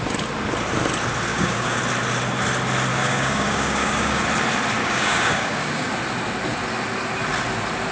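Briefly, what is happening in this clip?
Road traffic noise heard from inside a moving car in slow, dense traffic: a steady rush of engines and tyres.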